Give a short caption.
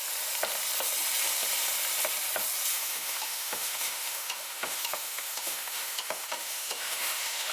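Beef and seaweed sizzling as they sauté in a stainless steel pot, stirred with a wooden spoon that knocks and scrapes against the pot.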